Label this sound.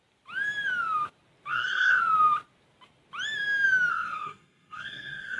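kitten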